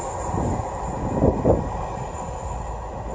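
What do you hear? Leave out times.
Rumble of a freight train of open box wagons that has just passed, fading steadily as it moves away.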